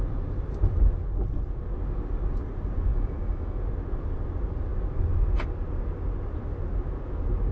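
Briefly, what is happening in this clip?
2021 Subaru Forester's 2.0-litre e-BOXER flat-four mild-hybrid drivetrain under way on a country road, with steady low tyre and road rumble.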